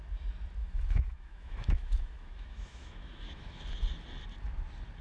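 Wind buffeting the microphone and a low rumble while riding a road bicycle over cracked asphalt. Two sharp knocks come a little under a second in and again about half a second later, as the bike jolts over the road cracks.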